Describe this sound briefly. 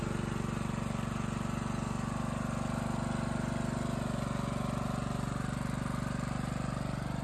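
Briggs & Stratton 17.5 HP OHV single-cylinder engine of a Craftsman LT1000 riding mower running steadily at an even speed.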